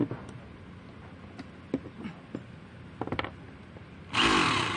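A few knocks and clicks of handling, then the rotary hammer's electric motor starts about four seconds in and runs loudly with a new bit fitted: a test run of the freshly reassembled chuck.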